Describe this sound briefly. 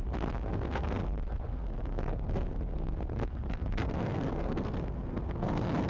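Loud, steady rush of wind buffeting the microphone of a camera mounted on a road bicycle riding at speed.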